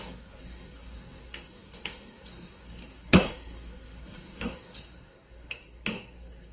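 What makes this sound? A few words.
rolling pin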